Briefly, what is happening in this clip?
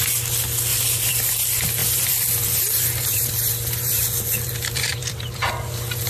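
Goat kids suckling at a doe's udder, with small wet suckling noises and straw rustling under their feet, over a steady low hum.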